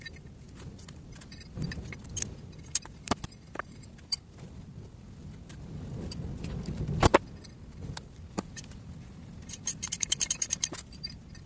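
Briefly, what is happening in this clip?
Metal clinks and taps of a small open-end wrench and loose steel nuts against an aluminium cylinder head from a Tofaş engine, as nuts on the head are fitted and tightened by hand.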